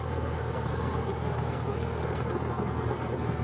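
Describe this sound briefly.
Miniature tractor pulling a rotavator through sand.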